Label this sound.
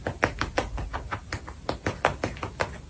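tapping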